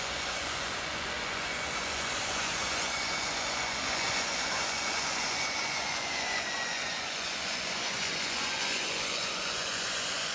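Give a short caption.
Wren model jet turbine in a radio-controlled Bluebird hydroplane, running steadily at speed. It makes a loud, even jet rush with a thin high whistle over it, and the whistle slides down in pitch late on.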